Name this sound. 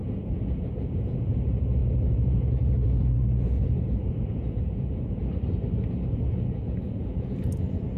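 vehicle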